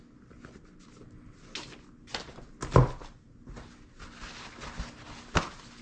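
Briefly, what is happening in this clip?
Paper crinkling and rubbing as leather work boots are wiped down with damp paper towels over a brown paper bag, with quick crackles in runs and a few louder knocks of a boot against the table.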